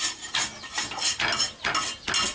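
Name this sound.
kitchenware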